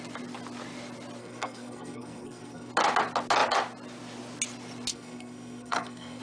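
Small knife clinking against a bowl and cutting board while scooping and spreading goat cheese: a quick run of four or five sharp clicks about two and a half seconds in, with a few lighter single taps before and after. A steady low hum runs underneath.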